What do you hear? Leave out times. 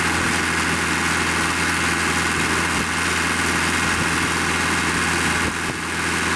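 Kubota V1505 four-cylinder diesel engine running steadily.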